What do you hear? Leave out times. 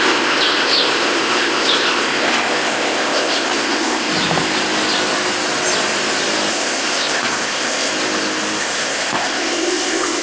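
Steady outdoor background noise, an even hiss with a wavering low hum under it, and small birds chirping high above it.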